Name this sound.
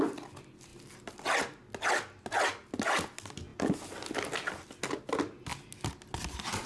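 plastic wrap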